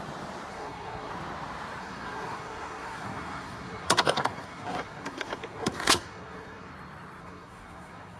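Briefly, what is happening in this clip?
Sharp clicks and clacks of a rubber strap latch and metal hold-back bar on an aluminium horse trailer being handled.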